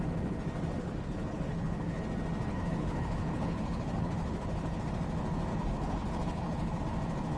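Helicopter in steady cruise flight heard from on board: a continuous drone of rotor and engine, with a thin, steady high tone above it.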